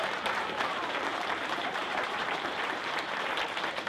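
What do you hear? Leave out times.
Audience applauding: dense, steady clapping from a roomful of people, with a few voices calling out among it.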